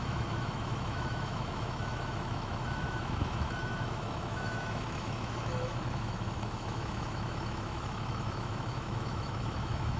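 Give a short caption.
2007 International 4300 box truck's diesel engine running as the truck is manoeuvred.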